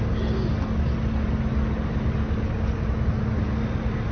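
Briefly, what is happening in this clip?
Car ferry's engines running steadily under way: a deep low rumble with a steady hum over it.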